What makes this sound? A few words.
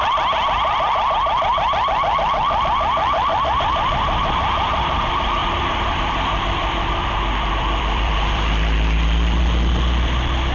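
ambulance siren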